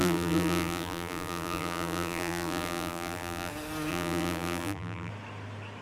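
A flying insect buzzing, its pitch wavering up and down. About five seconds in, the buzz gives way to a lower, fainter hum.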